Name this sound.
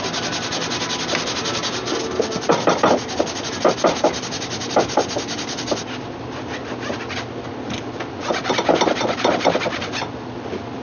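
barbell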